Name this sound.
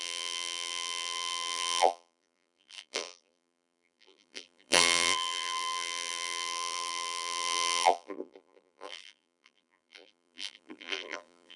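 air ratchet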